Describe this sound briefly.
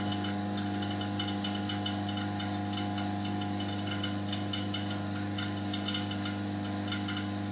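Electric vacuum pump running steadily, a low hum with a fast, even ticking chatter, while the fusor is under power.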